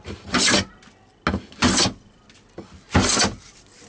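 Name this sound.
hand plane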